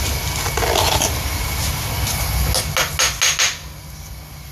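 Kitchen utensils knocking: a spoon and plastic seasoning jars being handled, with a few light knocks and then a quick run of about five sharp clicks near the middle, over a low steady rumble.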